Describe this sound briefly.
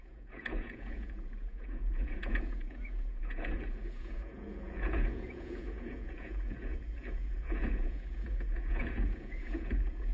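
Motorboat under way on choppy water: a steady low rumble with water rushing and slapping at the hull, and sharper thumps now and then.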